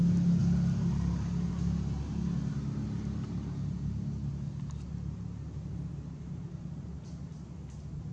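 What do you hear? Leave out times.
Motor vehicle engine noise from passing road traffic.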